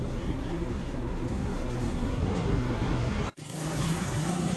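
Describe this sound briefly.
Steady street and traffic noise.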